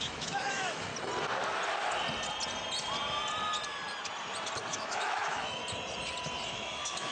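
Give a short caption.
Live basketball game sound: a ball bouncing and sneakers squeaking on a hardwood court, over steady arena crowd noise.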